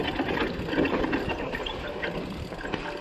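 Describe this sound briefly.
Mountain bike riding down a damp dirt trail: tyres rolling over dirt and roots, with the bike rattling and knocking over bumps.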